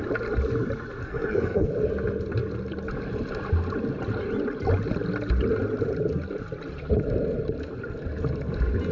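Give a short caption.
Muffled sea water heard from below the surface: a steady churning, gurgling noise with irregular low knocks.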